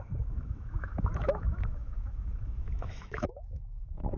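Sea water sloshing and splashing against an action camera held at the surface, with gurgling and a low, irregular rumble as it dips in and out of the water.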